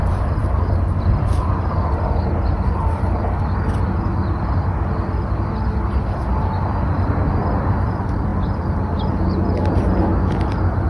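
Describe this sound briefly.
Outdoor ambience: faint, steady insect chirping over a low rumble.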